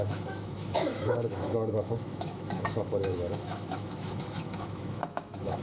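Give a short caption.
Food sizzling in a hot pan as it is stir-fried, with a utensil scraping and clicking against the pan at irregular moments.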